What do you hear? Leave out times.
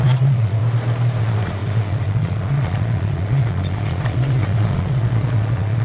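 Side-by-side UTV's engine running as it drives along a dirt track, a steady low drone.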